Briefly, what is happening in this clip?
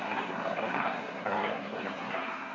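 North American P-51D Mustang's Packard Merlin V12 engine and propeller in flight through aerobatic maneuvers, the engine note sliding up and down in pitch.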